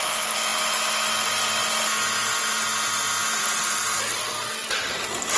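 Electric motor and drivetrain of a Traxxas 4-Tec radio-controlled car whining steadily as it drives, with a quick drop in pitch near the end.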